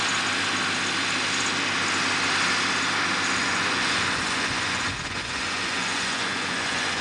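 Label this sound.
tractor engine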